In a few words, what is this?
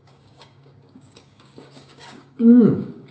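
food handling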